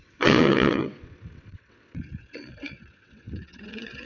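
Massey Ferguson 240's three-cylinder diesel engine running, its pitch rising near the end as the tractor takes up load. About half a second in, a loud rush of noise lasts about half a second, and irregular low thumps come and go.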